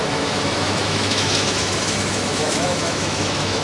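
Passenger train at a station platform: a steady rumble with a low hum, mixed with the murmur of a crowd's voices.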